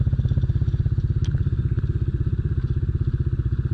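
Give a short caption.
Motorcycle crash.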